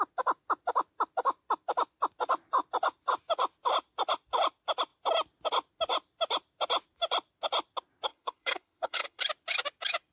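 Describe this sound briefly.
Chukar partridge calling.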